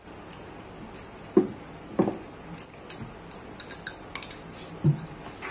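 Light clicks and taps of a metal fork and a glass bowl against a plastic tray as cauliflower florets are tossed in flour and beaten egg is poured over them. There are a few louder knocks about one, two and five seconds in.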